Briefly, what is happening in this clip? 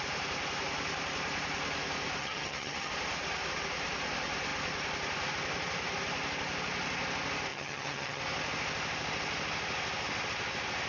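Band sawmill running and cutting lengthwise through a large log: steady, loud mechanical noise of the saw blade in the wood and its drive machinery.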